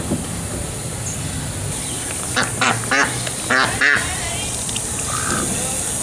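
White domestic duck quacking: five short, loud quacks in two quick runs about halfway through.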